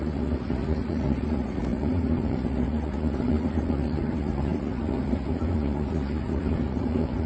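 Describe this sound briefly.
Steady low machine hum, even and unchanging.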